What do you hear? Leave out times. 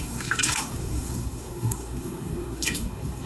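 Water dripping and splashing back into a glass bowl as hands wring out soaked, rehydrated chili pepper leaves.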